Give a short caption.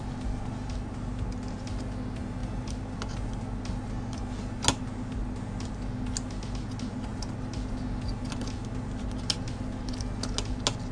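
Small metal tools and screws clicking and tapping on a workbench while a phone is taken apart with precision screwdrivers: irregular sharp clicks, a few louder than the rest, over a steady low hum.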